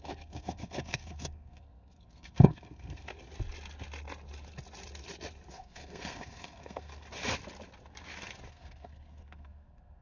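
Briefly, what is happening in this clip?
Hands opening a mail package: scattered scrapes, rustles, tearing and clicks of packaging being handled.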